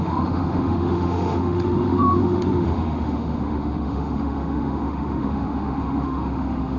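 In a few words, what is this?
combine harvester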